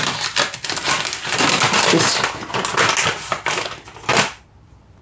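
Pink gift bag crinkling and crackling as hands peel open its sticker seal and pull it open, with many sharp crackles and one louder crackle near the end. The sound stops abruptly about four and a half seconds in.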